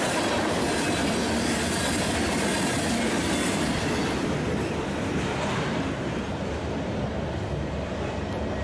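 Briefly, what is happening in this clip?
Covered hopper cars of a freight train rolling past at about 48 mph, steel wheels running on the rail.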